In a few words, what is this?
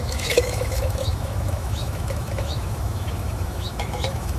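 pouring water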